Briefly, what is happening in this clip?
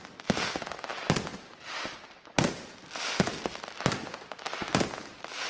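Fireworks going off.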